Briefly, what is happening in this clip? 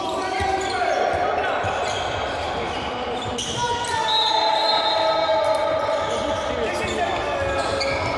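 Handball game in a large sports hall: the ball bouncing on the court, with players' shouts and calls echoing in the hall.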